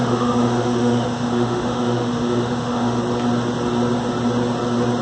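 Steady low electrical hum with a faint background hiss, holding even throughout; no distinct event.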